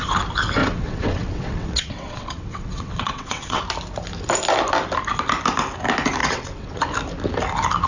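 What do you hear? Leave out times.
Close-miked biting and chewing of hard clear ice, with dense, irregular crunches and cracks as the chunks break between the teeth.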